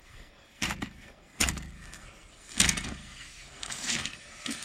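A few dull thuds, with rubbing and scraping between them, as black poly water line is fed hand over hand down a well casing to lower a submersible pump. The loudest thud comes near the middle.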